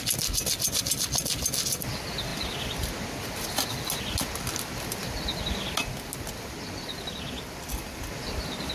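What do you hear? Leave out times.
Heavy cleaver chopping fish on a wooden chopping block.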